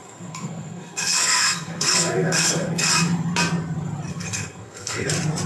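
Stainless-steel bowl pushed and twisted down into a bed of salt in an iron kadai, the grains grating against the metal in a series of rasping scrapes, loudest in the first half.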